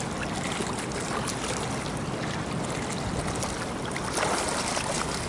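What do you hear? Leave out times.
Swimming-pool water splashing and sloshing as a swimmer does breaststroke frog kicks and glides. The sound is steady throughout.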